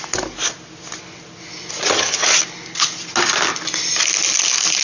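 Light clicks and knocks of items being handled on a table. Near the end comes a rising crinkle of a plastic bag being picked up.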